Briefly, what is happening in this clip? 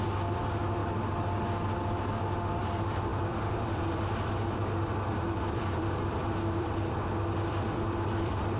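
Massey Ferguson 31 combine harvester running under load while cutting oats: a steady, even machine drone, low and heavy, with a few held tones above it that hardly change.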